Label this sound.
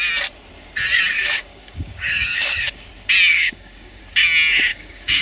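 animal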